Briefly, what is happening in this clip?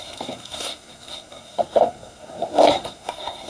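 Hands opening a cardboard box of trading cards: scattered crinkling and tearing rustles.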